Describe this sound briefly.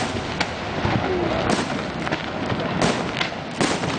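Fireworks display.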